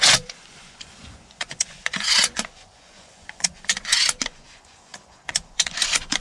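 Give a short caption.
Scattered clicks, taps and short rustles of gear being handled inside a pickup truck's cab.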